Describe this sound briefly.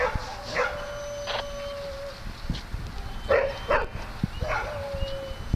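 Several dogs barking repeatedly in play, with long, steady whining or howling notes now and then between the barks.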